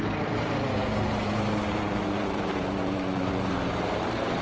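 AgustaWestland AW139 twin-engine helicopter flying overhead: steady rotor and turbine noise with a high whine, the pitch sinking slowly as it passes.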